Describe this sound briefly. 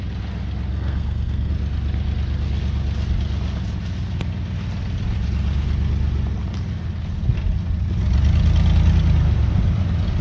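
Land Rover Discovery II engine running at low speed while the vehicle crawls up a snowy, rutted trail, growing steadily louder as it draws near and passes.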